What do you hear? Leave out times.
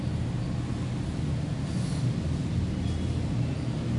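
A steady low rumble with a faint constant hum, unchanging throughout, with a few faint ticks.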